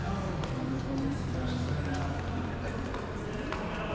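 Indoor shopping-arcade ambience: background voices and occasional footsteps on a polished stone floor over a steady low hum.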